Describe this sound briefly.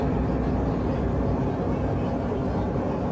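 Live experimental noise soundscape: a loud, steady, dense rumble with a deep low drone, sounding like an Underground train running.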